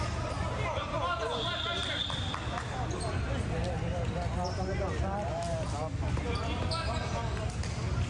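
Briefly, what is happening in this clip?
A volleyball thumping during play on a hard indoor court amid loud voices and crowd chatter.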